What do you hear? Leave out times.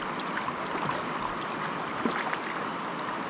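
Steady rush of flowing river water, with scattered light ticks through it.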